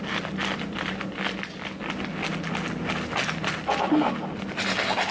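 Paper burger wrappers crinkling and rustling in quick irregular crackles as burgers are cut with a knife, over a steady low hum.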